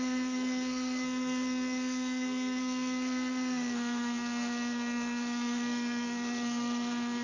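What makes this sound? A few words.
paramotor engine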